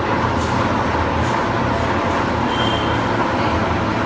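Peak Tram funicular in motion: a steady mechanical rumble of the haul cable running through the track pulleys as the tramcar approaches the station.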